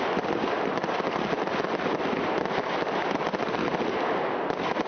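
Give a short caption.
Loud aerial fireworks barrage: many shells launching and bursting in quick succession, their bangs and crackling running together without a break.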